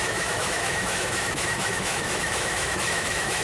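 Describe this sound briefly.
Steam train hauled by NZR Ww-class tank locomotive 644 running along the line, heard from the open balcony of a wooden carriage: a loud, steady rumble and rattle of wheels on rail, with a steady high squeal over it.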